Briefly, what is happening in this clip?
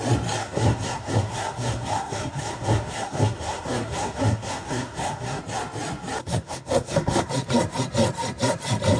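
Handsaw cutting through a wooden beam by hand, with rapid, even back-and-forth strokes of the blade rasping in the wood.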